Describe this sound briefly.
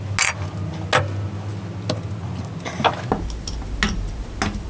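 Rusty steel fittings of an old wooden fillister plane clinking and scraping as they are worked loose with pliers.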